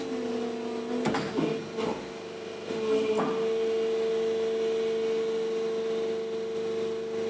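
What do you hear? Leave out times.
Injection moulding machine cycling a mould: a steady mechanical hum, with clicks and knocks as the mould opens and closes and parts come out.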